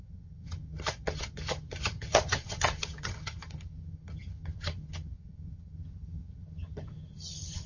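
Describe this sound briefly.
Oracle cards being shuffled by hand.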